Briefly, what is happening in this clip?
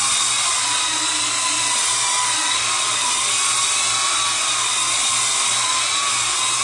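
Electric Duratrax Evader RC truck doing donuts on wet concrete: a high motor-and-gear whine whose pitch wavers as it circles.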